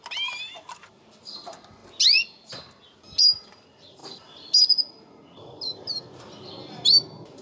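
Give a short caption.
Female canary giving its mating call.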